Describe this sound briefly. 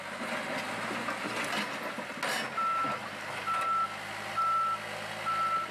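Case 580N backhoe's 4.5-litre four-cylinder turbo diesel running as the machine drives and manoeuvres.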